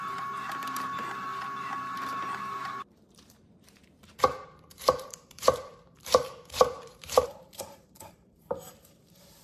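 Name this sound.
juicer and knife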